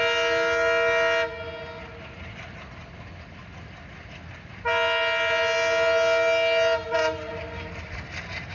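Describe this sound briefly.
Express passenger train's locomotive horn sounding three long blasts.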